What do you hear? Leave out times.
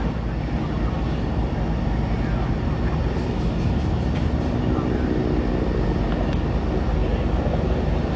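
Fire engines running steadily at the scene, their diesel engines driving the pumps that feed the hose lines.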